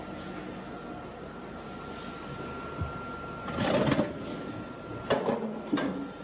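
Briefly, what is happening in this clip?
Steel roof-sheet roll forming machine running with a steady hum and a thin whine.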